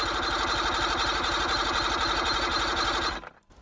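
Electric starter cranking a 1990 Mercury 75 hp three-cylinder two-stroke outboard for a compression test, a steady rhythmic churn that starts abruptly and cuts off suddenly about three seconds in.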